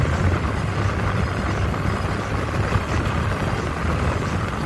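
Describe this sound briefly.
Steady road noise inside a moving car's cabin: a low engine and tyre rumble.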